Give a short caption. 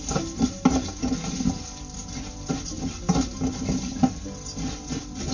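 Raw rice being stirred with a wooden spatula in smoking-hot olive oil in a stainless steel saucepan, coating the grains before the water goes in: a steady sizzle with irregular scrapes and clicks of the spatula against the pan.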